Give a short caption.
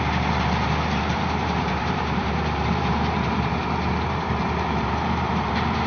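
Claas Dominator 108 combine harvester's diesel engine running steadily under a haze of working machinery noise.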